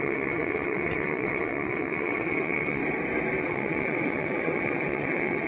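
Handheld soldering torch flame hissing steadily as it heats a copper water-pipe joint for sweat soldering.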